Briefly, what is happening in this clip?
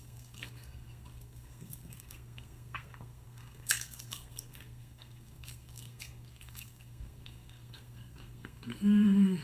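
Close-up mouth sounds of a person chewing boiled egg: soft wet clicks and smacks over a steady low hum.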